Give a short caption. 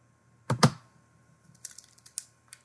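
A sports trading-card pack being torn open and its foil wrapper crinkled, in short rustling bursts.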